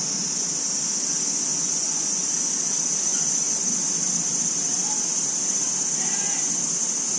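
Steady, high-pitched insect chorus droning without a break, with one soft low thump just after the start.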